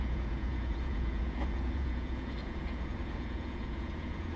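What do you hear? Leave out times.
Hydraulic pump and drive of a self-built 1:8 scale RC John Deere 9560R tractor running with a steady whine of several tones as it pushes sand with its blade.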